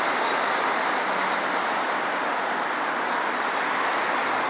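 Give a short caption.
Steady roar of heavy expressway traffic, cars and semi-trailer trucks passing close by.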